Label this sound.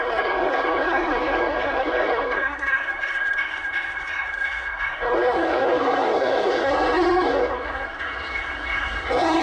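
train horn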